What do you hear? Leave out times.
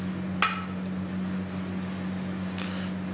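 Steady low hum from kitchen equipment.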